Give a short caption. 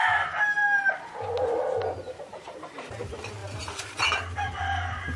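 Roosters crowing several times, each crow a long, slightly falling call.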